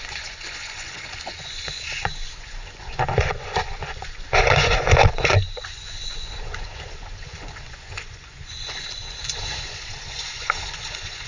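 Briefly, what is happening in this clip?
Small dinghy motoring fast over open sea: a steady low engine hum under rushing water and spray.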